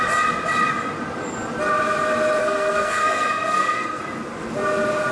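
Steam locomotive's whistle sounding three blasts as a chord of several notes: a short one, a long one of about two seconds, then another short one near the end. The rumble of the moving train runs underneath.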